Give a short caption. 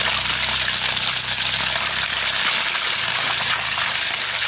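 Water running and splashing.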